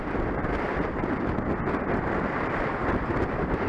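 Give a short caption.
Wind buffeting the microphone of a camera on a racing bicycle moving at race speed in a pack: a loud, steady rushing noise.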